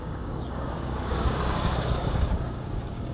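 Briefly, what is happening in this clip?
A motor vehicle's engine passing.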